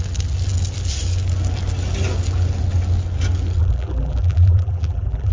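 Eggs sizzling in a cast-iron skillet over a crackling wood fire, with a steady low rumble underneath.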